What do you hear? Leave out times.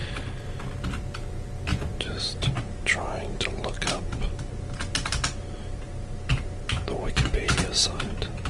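A man whispering close to the microphone, too soft to make out.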